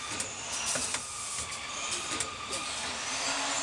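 Automatic coffee-capsule filling and sealing machine running: a steady mechanical clatter and hiss from the chain conveyor and air-driven stations, broken by a few sharp metallic clicks.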